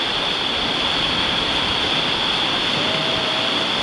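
Steady rush of a whitewater river rapid.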